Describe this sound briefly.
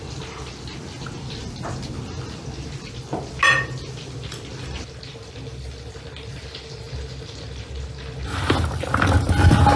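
Kitchen work with dishes and utensils.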